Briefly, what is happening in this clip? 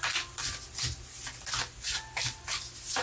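Tarot deck being shuffled by hand: a faint, irregular string of soft card flicks and slaps.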